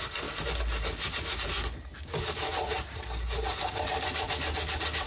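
Bronze wool pad scrubbing caked-on buildup off the metal top of a Gas One dual-burner camp stove in quick back-and-forth strokes, with a short pause about one and a half seconds in.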